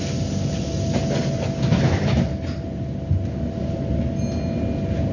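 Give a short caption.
Tyne and Wear Metrocar heard from inside the car as it sets off from the platform: a steady low rumble under a steady whine.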